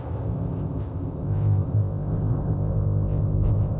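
Steady low rumble of a Genesis EQ900 Limousine's 5.0 V8 and tyres, heard inside the cabin while driving slowly; it grows a little louder about one and a half seconds in.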